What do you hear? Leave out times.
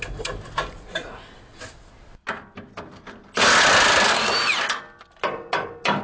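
Hand tools working on rusted steel front-suspension parts: a long run of clinks, knocks, scrapes and ratchet-like clicks.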